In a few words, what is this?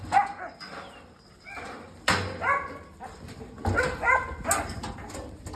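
dog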